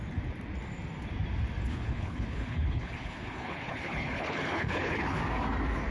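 Wind buffeting a phone's microphone in irregular low rumbles, under a broad rushing noise that swells to a peak about four and a half seconds in and then fades.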